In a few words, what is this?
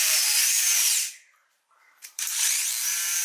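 hammer drill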